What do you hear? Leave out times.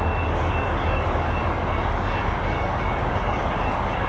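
VIA Rail F40PH-2 diesel locomotives and passenger train departing, a steady low engine drone mixed with the running noise of the train on the rails.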